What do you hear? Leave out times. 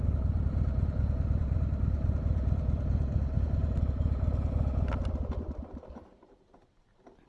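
Harley-Davidson Sportster's V-twin engine running steadily at low speed.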